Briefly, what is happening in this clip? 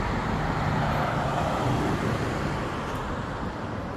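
Street traffic: cars passing on a city street.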